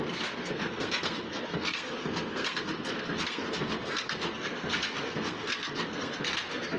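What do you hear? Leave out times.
Old stationary diesel engine running and driving belt-and-pulley line-shaft mill machinery: a steady, loud, dense mechanical clatter with many sharp knocks.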